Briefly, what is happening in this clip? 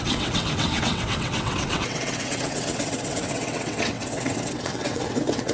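Steel wire brush scrubbing the old paint off a 1:18 scale model car's metal body, a dense scratching with fast back-and-forth strokes.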